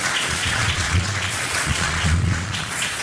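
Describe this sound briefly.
Audience applauding, a steady crackle of many hands clapping.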